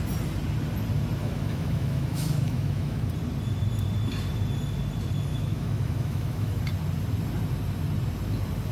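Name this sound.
bearing drift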